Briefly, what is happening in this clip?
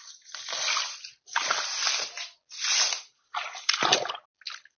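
Hands groping through mud and shallow water while hunting catfish by hand.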